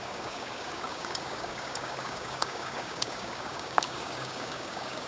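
A small stone striking a crawfish against a rock, five short sharp knocks about every half second, the last one the loudest, over the steady rush of a stream.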